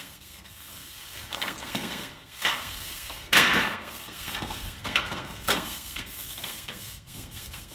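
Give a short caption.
Steel building siding being scrubbed with a hand tool, repeated rubbing strokes over the metal to clean it so adhesive will stick.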